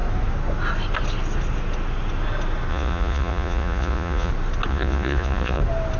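Steady low hum inside a car stopped in traffic, its engine idling, with a few scattered sharp ticks, clustered near the end.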